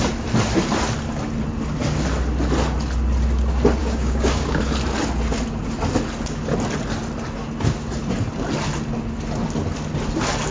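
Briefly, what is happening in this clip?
Wind buffeting the microphone in irregular gusts, over a steady low hum.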